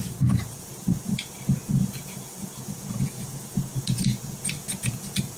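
Wooden puzzle pieces being handled and slotted together: soft, irregular knocks of wood on a wooden tabletop and a few light, sharp clicks of wood against wood as the three-part wooden knot is assembled.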